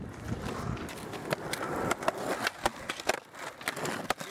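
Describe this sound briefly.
Skateboard wheels rolling on rough asphalt, broken by repeated sharp clacks of the board: pops, landings, and the deck slapping the pavement.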